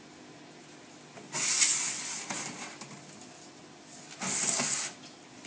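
Two short bursts of rustling as gloved hands handle sliced bread on a paper-covered counter. The first comes about one and a half seconds in and lasts about a second; the second, a little shorter, comes near the end.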